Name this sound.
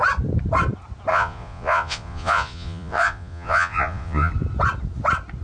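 dog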